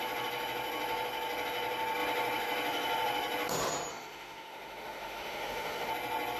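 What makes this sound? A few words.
hammer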